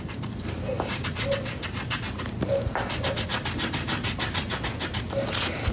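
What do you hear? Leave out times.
Yellow coloured pencil rubbing on paper in rapid back-and-forth strokes as a drawing is coloured in, with a few louder knocks.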